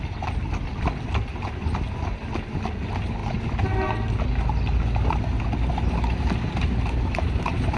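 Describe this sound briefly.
A carriage horse's hooves clip-clopping steadily on a wet paved street as it pulls a horse-drawn carriage, a rapid run of sharp hoof strikes over a low rumble.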